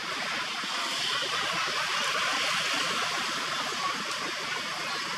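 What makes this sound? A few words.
ambient noise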